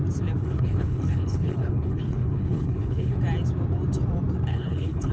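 Steady low rumble of a car driving, heard inside the cabin: road and engine noise, with faint short sounds scattered over it.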